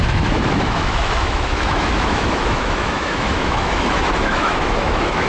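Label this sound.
ocean waves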